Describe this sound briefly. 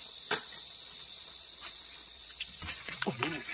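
Steady high-pitched insect chorus.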